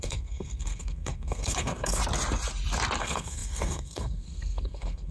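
Scissors snipping through clear adhesive tape at the edge of a sheet of paper, with crackling and crinkling from the tape and paper between the cuts. The loudest snip comes a little over a second in.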